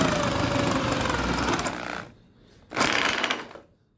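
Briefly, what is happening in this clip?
Electric drill boring through wood with a spade bit.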